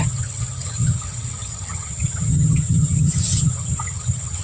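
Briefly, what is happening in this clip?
Insects shrilling steadily at a high pitch, with a low rumbling noise that comes and goes.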